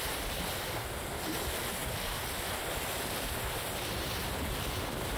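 Steady wind rumbling on the microphone over the wash of water along the hull of a sailboat moving under sail through choppy water.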